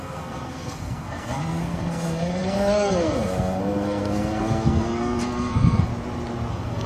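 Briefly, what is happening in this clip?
Shifter kart's two-stroke engine pulling away hard through the gears.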